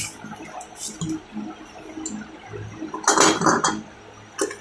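Brass water-pump impellers clinking against one another as a bundle of them is handled and one is slid off, with scattered light clinks and a louder clatter about three and a half seconds in.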